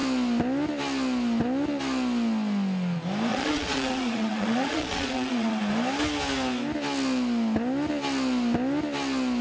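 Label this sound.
car exhaust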